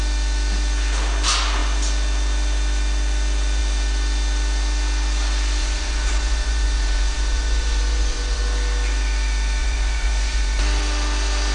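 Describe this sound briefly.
Steady low electrical hum with several fainter steady tones above it, from the powered-up CNC tool grinder.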